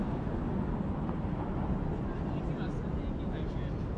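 City street ambience: a steady low rumble of traffic, with faint voices of passersby.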